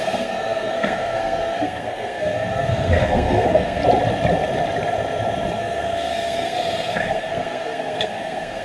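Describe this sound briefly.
Scuba breathing through a regulator, heard underwater.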